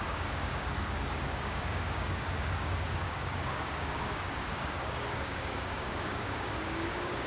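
Low, steady rumble of diesel locomotives working as they approach along the track.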